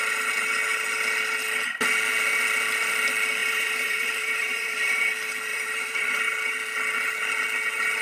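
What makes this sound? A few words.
drill press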